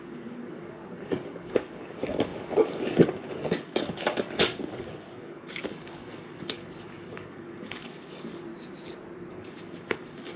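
Plastic packaging rustling and crinkling with scattered clicks and taps as a plastic-wrapped action figure is handled and lifted out of its moulded plastic tray. The handling is busiest in the first half, with a single sharp click near the end.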